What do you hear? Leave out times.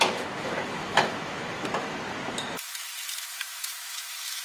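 Hand tools working small bolts on metal.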